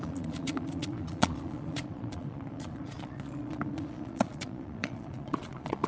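Tennis balls being struck by racket and bouncing on a hard court: a string of sharp pops, the loudest about one and a half seconds in and again about four and a half seconds in, among lighter footsteps on the court. A faint steady hum runs underneath and stops about four and a half seconds in.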